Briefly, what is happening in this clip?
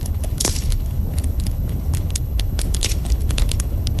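Wood fire crackling and popping in a fireplace, many irregular small pops over a steady low rumble.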